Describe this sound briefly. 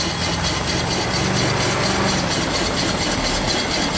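Small homebuilt single-cylinder steam engine (1.87-inch bore, 2-inch stroke) running steadily on steam from its vertical fire-tube boiler, its exhaust giving a fast, even beat.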